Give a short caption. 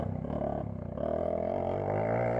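Off-road motorcycle engines running and revving on a trail.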